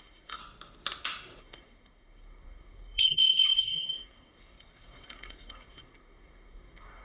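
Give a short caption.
Battery-operated carbon monoxide alarm sounding its self-test after batteries are fitted.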